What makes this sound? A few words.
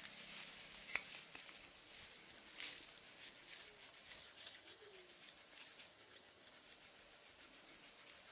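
insects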